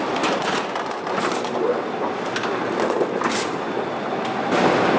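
Metal shopping cart rattling as it rides an inclined moving walkway, over the walkway's steady mechanical rumble; a little louder near the end.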